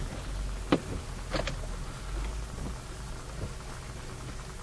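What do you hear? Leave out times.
Steady rushing noise over a low rumble on a police dash-cam recording, broken by a few sharp clicks and crackles.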